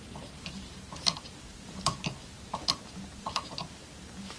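Light, irregular clicks and ticks, about a dozen in all, as tying thread is wrapped in figure-eights around lead dumbbell eyes on a jig hook held in a fly-tying vise.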